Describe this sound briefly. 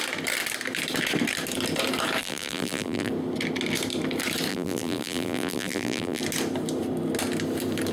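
Plastic tub lids and foil seals on crème fraîche and cream cheese tubs being pried off and peeled back, making irregular runs of crackling and clicking over a steady low hum.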